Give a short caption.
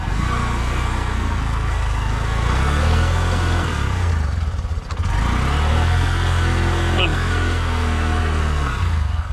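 Honda Shine motorcycle's single-cylinder four-stroke engine pulling slowly through deep mud, its revs rising and falling several times with the throttle.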